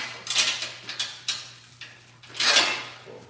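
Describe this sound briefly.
Loose metal parts clattering and being shuffled on top of a steel shipping crate: several sharp clanks.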